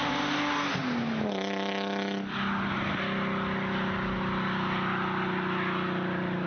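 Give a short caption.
Infiniti G35's 3.5-litre V6 running through a straight-piped exhaust with no catalytic converters or resonators, a loud steady exhaust note.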